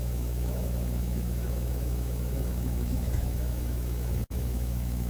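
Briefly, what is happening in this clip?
Steady low mechanical hum of room tone, like a fan, air conditioner or electrical hum, with no speech.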